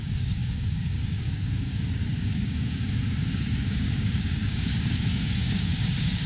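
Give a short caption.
John Deere S670 combine harvesting corn.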